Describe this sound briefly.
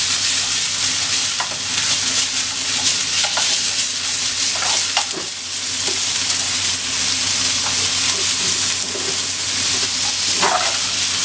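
Pork belly pieces sizzling in hot fat in a frying pan while being stirred with chopsticks, a steady hiss broken by a few sharp clicks.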